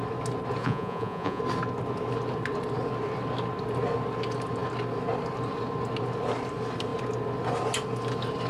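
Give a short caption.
Wooden spoon stirring a thickening cream sauce in a skillet, with scattered light scrapes and taps against the pan, over a steady machine hum with a faint high tone.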